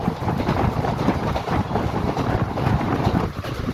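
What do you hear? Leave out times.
Wheels of an Indian passenger express coach running over the rails at about 100 km/h: a steady, dense rattle and clatter of wheel-on-track noise, heard close from the coach window.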